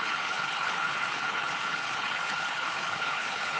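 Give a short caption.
Small benchtop wood lathe running steadily, spinning a wooden workpiece, its motor giving a steady whine.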